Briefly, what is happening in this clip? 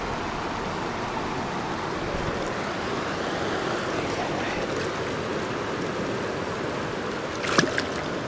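Steady rushing of stream water flowing past a kayak.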